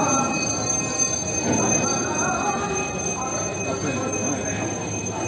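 Several people's voices talking over a continuous background din.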